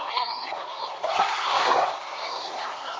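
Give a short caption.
A flock of birds calling all at once, many short overlapping squawks and chirps.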